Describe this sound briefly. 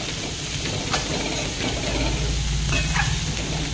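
Chopped amaranth stems frying in an aluminium kadai, sizzling lightly as a metal spoon stirs and scrapes them around the pan, with a few sharp clinks of spoon on metal. They are cooking dry on a low flame with no water added.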